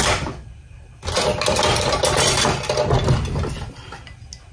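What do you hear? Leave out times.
A spatula scraping the last of the melted butter out of a ceramic ramekin.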